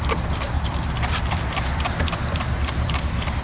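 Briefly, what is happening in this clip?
Hand trigger spray bottle pumped over and over, misting water onto ceramic fibre wool to wet the forge lining before refractory is applied. Many quick clicks.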